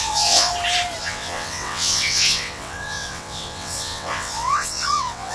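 Macaques in a troop giving a scattered series of short, clear coo calls that rise and fall in pitch, one sweeping sharply upward about four and a half seconds in, over faint scratchy noise.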